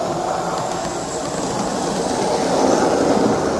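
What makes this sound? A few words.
model train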